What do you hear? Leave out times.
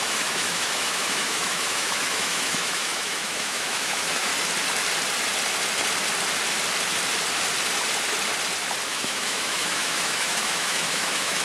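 Waterfall running steadily: an even rush of falling, splashing water.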